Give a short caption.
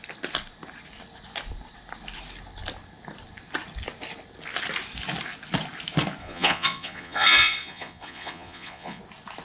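Doberman licking and chewing leftover food from glass dishes, with small smacking mouth sounds and light clinks of its muzzle against the glass.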